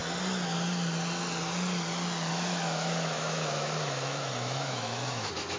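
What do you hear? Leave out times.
International farm tractor's turbocharged diesel engine at full throttle pulling a weight-transfer sled.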